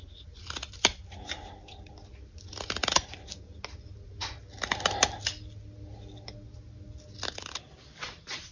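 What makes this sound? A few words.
knife carving wood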